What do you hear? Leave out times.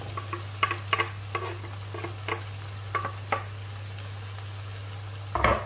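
Tofu cubes pushed off a wooden cutting board with a knife into a frying pan of sautéing vegetables: a run of short knocks and taps over faint frying and a steady low hum.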